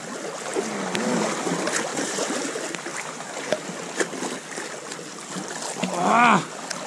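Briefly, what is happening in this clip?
Sea water lapping and washing against rocks, a steady noisy wash.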